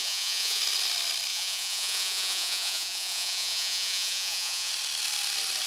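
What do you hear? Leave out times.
Chainsaw cutting into the wood of a large bonsai trunk.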